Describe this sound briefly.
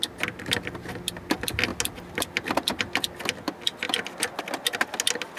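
Rocker switches on a six-gang dash switch panel being flipped on and off, clicking. A few spaced clicks come first.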